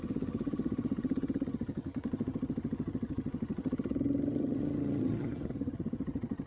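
BMW 650 GS motorcycle engine idling with an even pulse, revving up for about a second and a half about four seconds in, then settling back to idle.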